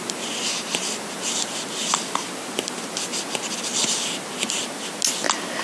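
Apple Pencil stroking and tapping on an iPad's glass screen: faint scratchy strokes with a few sharp taps, the loudest two near the end.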